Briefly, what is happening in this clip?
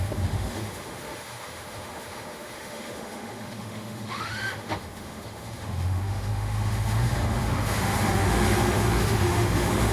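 Twin Yamaha 250 hp outboards running under joystick control.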